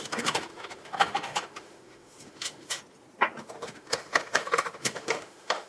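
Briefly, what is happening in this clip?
Screwdriver fastening a PC motherboard into its case: quiet, irregular small clicks, ticks and light metal taps in scattered clusters.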